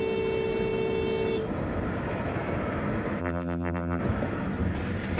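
A car horn gives one held blast of just under two seconds, two close tones sounding together. Steady road and engine noise from a moving car follows, heard from inside the car.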